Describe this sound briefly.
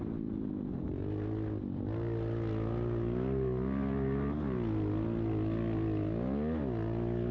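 Pit bike engine running at steady revs.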